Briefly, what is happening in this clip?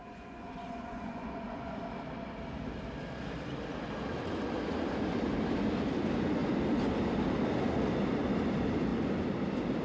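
DB class 152 electric locomotive hauling a freight train of tank wagons past at close range.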